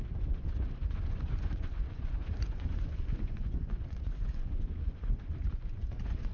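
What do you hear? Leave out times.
Wind buffeting the microphone of a helmet-mounted GoPro Hero4 as a downhill mountain bike descends a loose dirt trail at speed: a steady low rumble, with scattered knocks and rattles from the bike and tyres over the rough ground.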